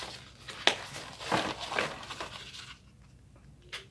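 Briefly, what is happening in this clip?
Paper-and-cardboard box of oven-baked cornstarch being torn open and peeled off, with the crunchy starch chunks breaking apart and dropping into a metal pan.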